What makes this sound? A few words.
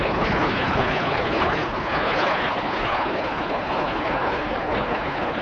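jet airliner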